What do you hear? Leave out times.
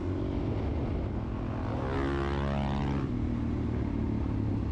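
Dual-sport motorcycle engine running under way on a gravel road.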